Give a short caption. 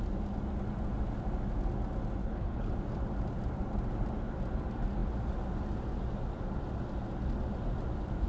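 Steady rumble of a car's engine and tyres on the road, heard from inside the moving car.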